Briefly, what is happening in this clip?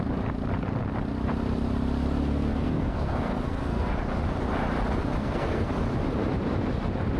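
Motorcycle engine running under way.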